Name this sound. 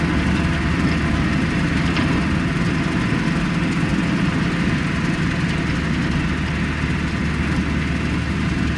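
tractor engine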